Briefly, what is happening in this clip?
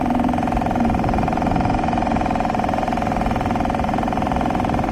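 Suzuki 2.5 hp four-stroke outboard motor running steadily at low trolling speed, pushing the small skiff along.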